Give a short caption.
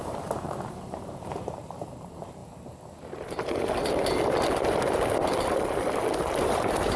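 Toyota 4Runner driving on a dirt forest trail.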